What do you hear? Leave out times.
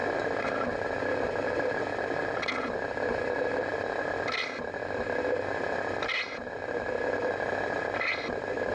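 ProtoTrak CNC lathe spindle running, with the Jacobs rubber-flex collet chuck's locking collar rattling as the tool turns a brass part.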